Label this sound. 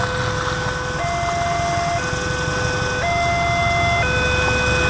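level crossing alarm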